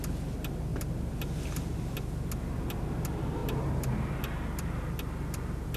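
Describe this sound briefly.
Steady low rumble of blizzard wind and road traffic.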